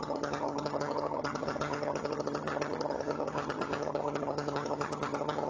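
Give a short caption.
Makita E2835 two-stroke chainsaw running with its bar and chain off, in a test run after cleaning.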